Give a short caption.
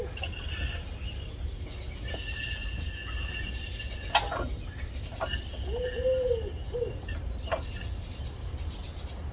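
Pigeons cooing in short groups of arched calls, with small birds chirping over a steady low hum. A few sharp clicks and knocks are scattered through.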